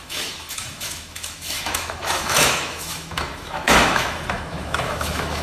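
Wooden plank door being worked open by hand: its latch and boards clatter and knock, with two loud bangs about two and a half and four seconds in. The door swings open near the end, and a low steady hum comes in.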